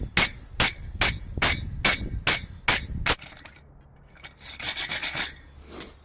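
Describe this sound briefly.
Steel wire brush scrubbed hard over a freshly quenched steel flint striker on an anvil, cleaning off the scale.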